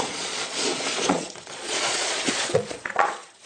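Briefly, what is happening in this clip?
Packaging being handled: a cardboard box opened and plastic wrapping and a zip bag crinkling and rustling, with scrapes and knocks, in irregular bursts.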